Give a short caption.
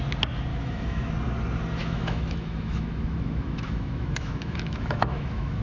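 Acer AGS-1224AHD hydraulic surface grinder running: a steady hum holding several tones.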